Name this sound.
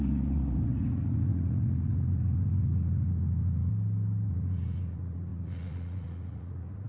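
rumble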